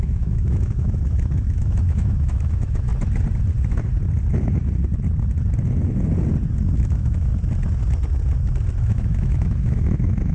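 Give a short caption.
Freefall wind buffeting a camera microphone: a loud, continuous rush.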